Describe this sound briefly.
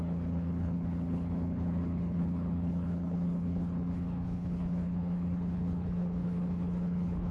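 Datsun 240Z's swapped-in Nissan RB26 straight-six, heard from inside the cabin.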